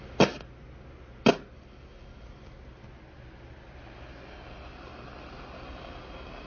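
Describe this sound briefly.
Radio receiver hiss and static between stations.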